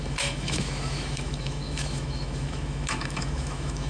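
A few light, sharp clicks and taps of hand tool handling, the sharpest about half a second in, over a steady low hum, while an impact driver and its socket are set onto the edger's pulley nut.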